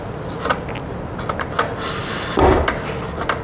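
Small clicks and taps of an RJ45 Ethernet patch cord being handled and plugged into a router's LAN port, with one louder knock about two and a half seconds in as the router is pressed against the wooden shelf.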